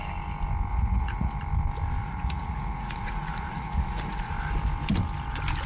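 A baby whiting thrown back overboard, landing with a single short splash about four and a half seconds in, over a steady low rumble and a faint steady hum.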